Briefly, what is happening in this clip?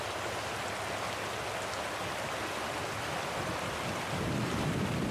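Shallow river water rushing over a rocky riffle, a steady rush.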